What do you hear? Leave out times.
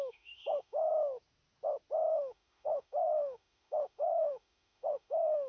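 Spotted dove cooing: a long run of short, low coos, many in quick pairs.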